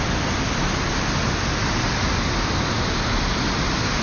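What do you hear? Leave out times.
Loud, steady rush of muddy floodwater through a rocky gorge, with runoff pouring over the rock ledges in small falls.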